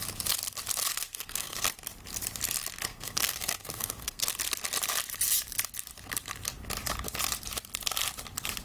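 Foil wrapper of a trading-card pack crinkling and tearing as it is handled and opened by hand: a dense, irregular run of crackles.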